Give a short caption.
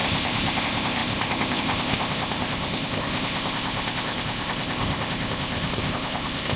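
A homemade band sawmill sawing a mahogany log, the blade running through the wood over the machine's steady drone.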